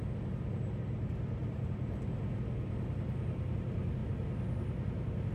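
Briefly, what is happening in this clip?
Semi truck running at a steady cruise: an even engine drone with road noise.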